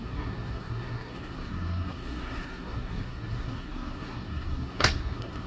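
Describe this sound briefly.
Scattered metal clicks and knocks of large bolt cutters being handled and their jaws set around a pushrod on a motorcycle V-twin engine.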